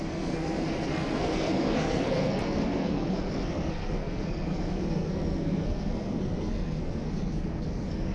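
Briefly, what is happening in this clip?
Rough open sea rushing and breaking along a container ship's hull, with wind buffeting the microphone, over a steady low hum.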